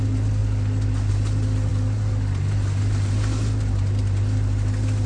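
Sherp all-terrain vehicle's diesel engine running at a steady low drone, heard from inside the cab while the vehicle wades through shallow water.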